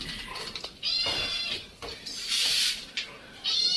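Young kittens mewing: two thin, high-pitched mews, one about a second in and one near the end, with a short burst of rustling noise between them.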